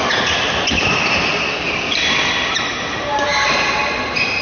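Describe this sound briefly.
Badminton rackets hitting shuttlecocks.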